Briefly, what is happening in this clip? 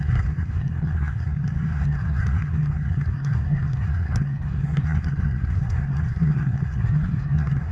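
Steady wind rumble buffeting the microphone of a camera mounted on a road bike riding at speed.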